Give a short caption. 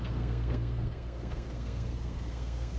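Party boat's engine running with a steady low drone, under a haze of wind and sea noise.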